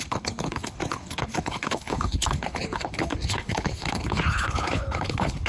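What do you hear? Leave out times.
Heavy draft horses' hooves clopping on a muddy dirt road as they are led at a walk, with many hoofbeats overlapping.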